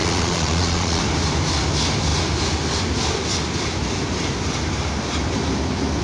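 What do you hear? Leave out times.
Freight cars of a long mixed freight train rolling past at steady speed.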